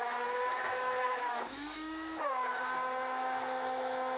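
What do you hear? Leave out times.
Electric hand blender whisking lassi made from curd and maize flour.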